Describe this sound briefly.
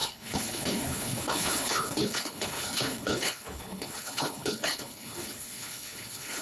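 Metal ladle clanking and scraping against a wok as fried rice is stir-fried, in clusters of quick strikes with pauses between them, over a steady sizzle.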